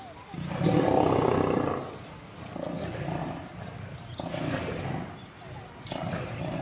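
Lions growling in a fight as lionesses attack a pinned-down male lion; deep, rough growls come in repeated bursts, the loudest about half a second in.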